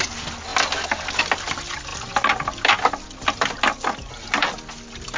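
Wet cast net full of baitfish being shaken out into the boat's bait well: water pouring and dripping with irregular sharp slaps and patters as the fish and net drop in. A faint low steady hum runs underneath.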